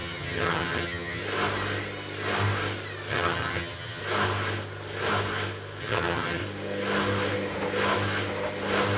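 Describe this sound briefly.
Hoover DynamicNext DXA 48W3 front-loading washing machine tumbling a small load in water during a 40 °C baby wash. The motor hums steadily under a regular, rhythmic swish of clothes and water as the drum turns.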